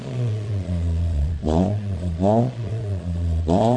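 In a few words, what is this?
car engine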